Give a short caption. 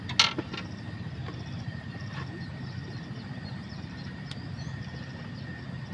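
A rooster crowing faintly over a steady low rumble.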